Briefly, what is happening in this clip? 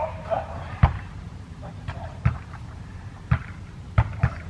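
A basketball bouncing on an outdoor court: about eight sharp thuds at uneven intervals.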